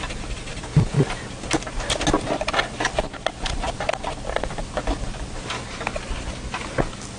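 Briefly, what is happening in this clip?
Irregular light clicks and taps of a small screwdriver and fingers on a motherboard's metal M.2 heat-sink covers as they are lined up and screwed down.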